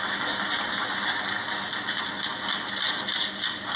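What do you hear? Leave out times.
Model railway mechanism running.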